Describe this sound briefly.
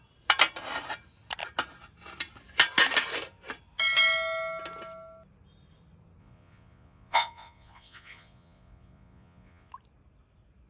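Dishes and cooking utensils clinking and knocking together in a quick flurry.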